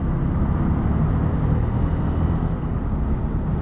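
Honda CB300F's single-cylinder engine running as the motorcycle picks up speed, mixed with a steady rush of wind over the camera.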